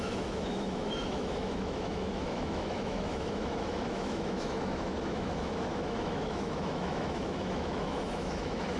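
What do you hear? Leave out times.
Metro train heard from inside the car, running steadily at speed: a constant loud rumble of wheels on the rails with a steady hum.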